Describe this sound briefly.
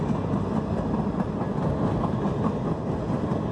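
Freight cars of a CN train rolling past close by: a steady, unbroken noise of steel wheels running on the rails.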